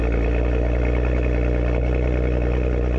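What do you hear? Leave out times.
Exhaust of a 2018 Audi S4's turbocharged V6, fitted with aftermarket front pipes and recorded right at the tailpipes.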